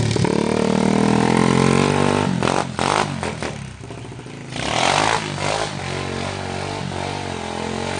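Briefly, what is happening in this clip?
Small pit bike engine running and being revved.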